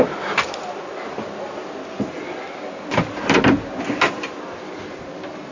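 A camper van's wooden bathroom door being opened by its lever handle: a cluster of knocks and clicks about three seconds in, ending in a sharp latch click a little after four seconds, with a couple of lighter clicks right at the start.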